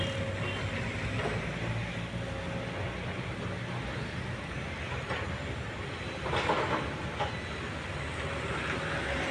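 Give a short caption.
Komatsu PC200 hydraulic excavator's six-cylinder diesel engine running under working load while it digs and swings.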